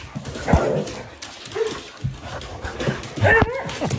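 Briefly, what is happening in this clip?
Excited huskies whining.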